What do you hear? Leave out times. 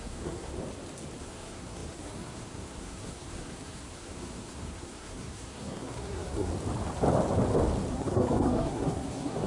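Steady rain with rolling thunder.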